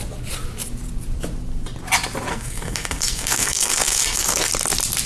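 A few sharp snaps of cards being handled, then, from about two seconds in, a foil Yu-Gi-Oh! booster pack wrapper crinkling as it is torn open.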